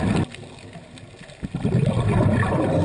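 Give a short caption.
Scuba diver's regulator breathing heard underwater.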